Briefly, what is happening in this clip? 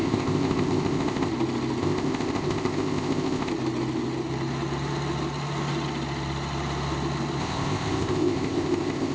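Vermeer 630 stump grinder's engine running steadily with its cutter wheel at the stump.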